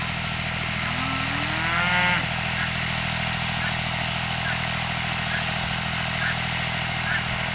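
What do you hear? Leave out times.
Massey Ferguson tractor engine idling steadily.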